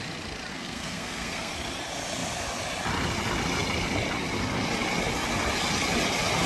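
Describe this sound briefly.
Small waves washing in over sand.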